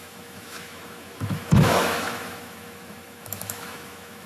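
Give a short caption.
Computer keyboard and mouse clicks picked up by the recording computer's own microphone: four louder knocks spread through, with soft clicks and taps between, over a faint steady hum.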